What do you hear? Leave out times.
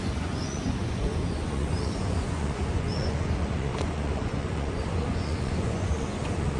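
Many short, high bird chirps repeating over a steady low rumble of background harbour and city noise.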